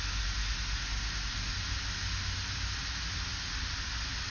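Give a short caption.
16mm film projector running: a steady mechanical whir with a low hum under an even hiss.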